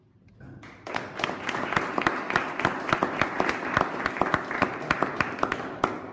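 A small audience clapping, starting about half a second in and fading away near the end.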